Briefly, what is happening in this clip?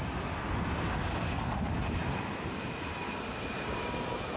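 Turbofan engines of a Delta Connection Embraer E175 regional jet running as it rolls along the runway.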